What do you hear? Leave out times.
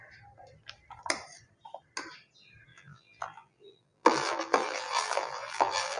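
Metal spoon stirring milk in a stainless steel saucepan, clinking and scraping against the pan, as vinegar water is stirred in to curdle the milk.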